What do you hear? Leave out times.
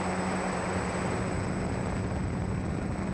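DJI F450 quadcopter's four SunnySky 980KV brushless motors spinning 10-inch props in flight, heard from the camera on board: a steady multi-pitched drone whose tones shift as the throttle changes.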